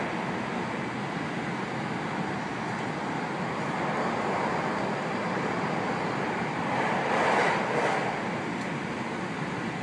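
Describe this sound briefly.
Cabin noise inside a 521-series electric train running along the line: a steady rumble and rush of wheels and air.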